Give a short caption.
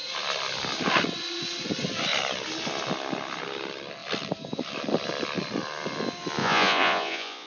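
Thunder Tiger Raptor E720 electric radio-controlled helicopter in flight: its rotor blades whoosh and its motor whines, the sound swelling and fading again and again as the helicopter moves about.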